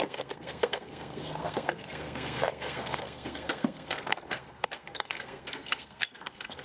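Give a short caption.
Goats feeding at close range: a dense run of sharp clicks, crunches and knocks.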